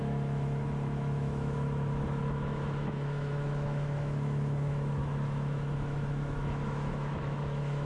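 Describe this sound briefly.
Motorboat engine running steadily while under way, a loud even hum over the rush of wind and water.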